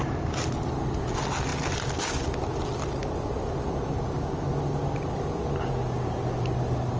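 Steady low engine hum, with a few light knocks and a short scrape about two seconds in.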